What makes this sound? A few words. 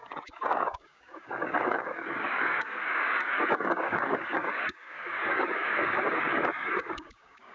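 rain storm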